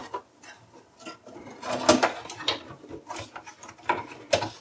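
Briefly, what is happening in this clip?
Dell OptiPlex 9020 motherboard being worked into its tight steel case by hand: irregular clicks, knocks and scrapes as the board and its ports bump against the sheet-metal chassis, with barely enough space for it to go in.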